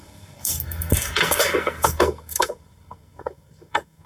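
Clatter and clicks of a screwdriver and plastic panels handled inside a photocopier: a burst of rattling in the first half, then scattered light clicks.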